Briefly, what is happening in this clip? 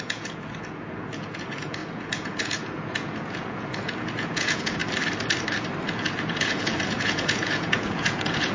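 Hand assembly on a plywood CNC carriage: irregular light clicks and scrapes of wood and small metal parts as a bolt is fitted, over a steady background hiss.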